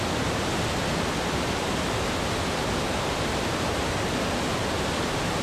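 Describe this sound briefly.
Waterfall cascading over rocks: a steady, even rush of whitewater.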